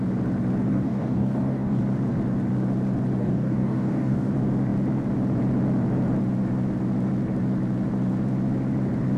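Steady aircraft engine drone, unchanging in pitch and level throughout.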